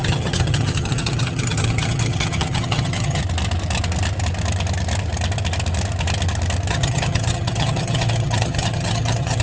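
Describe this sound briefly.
A 1969 Camaro radial drag car's engine idling loud and lumpy at the starting line.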